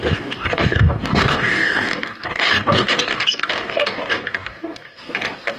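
Irregular knocks, clicks and rustles of footsteps and hands handling a wire-mesh bird cage, its wooden frame and door latch.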